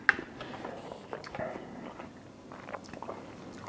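A person bites into a slice of Tashkent torpedo melon and chews its juicy, slightly coarse, cucumber-like flesh. Two sharp bites come at the very start and about a third of a second in, followed by softer, irregular wet chewing and small crunches.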